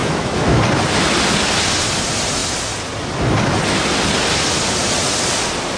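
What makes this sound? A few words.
ocean waves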